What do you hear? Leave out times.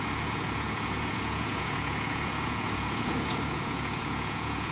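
Tractor diesel engine running steadily under load with a regular low pulse, driving a paddy thresher whose machinery adds a thin steady whine.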